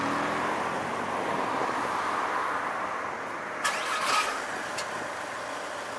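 A motor vehicle's engine fades away under steady road and wind noise, with two sharp clicks about three and a half seconds in and a fainter one a second later.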